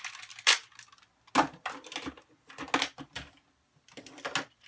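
Hard plastic parts of a White Tigerzord toy clicking and snapping as pieces are pulled off and handled, in about five short clusters of clicks.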